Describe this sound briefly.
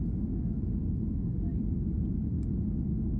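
Cabin noise of a Ryanair Boeing 737 rolling along the runway after touchdown: a steady low rumble of engines and wheels.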